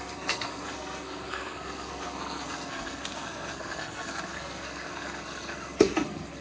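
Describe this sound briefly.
A quick run of about eight sharp taps as the stirring spoon is knocked against the nonstick pan, with a faint sizzle from the pan.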